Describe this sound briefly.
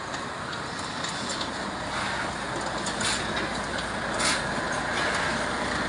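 Volvo FH 750 tractor unit's 16-litre straight-six diesel working hard under heavy load, climbing a steep dirt hill while towing a dead, fully loaded nine-axle truck. The steady low engine rumble grows gradually louder as the truck draws near.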